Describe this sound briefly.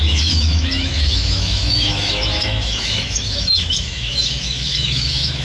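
Many small caged birds chirping and twittering at once, a continuous dense chatter of short high calls, over a low steady hum.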